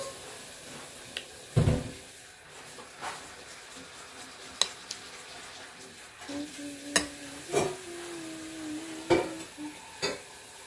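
A spoon clinking and scraping in a glass bowl of watermelon hwachae as a child scoops and eats, with scattered sharp clinks and a louder knock about one and a half seconds in. A short hummed note comes in the middle.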